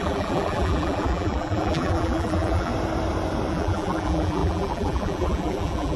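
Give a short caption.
Heavy diesel engine of earthmoving machinery running steadily under work, its hum swelling and easing slightly now and then, with a few faint clicks.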